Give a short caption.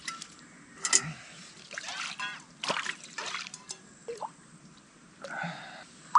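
Water dripping and trickling.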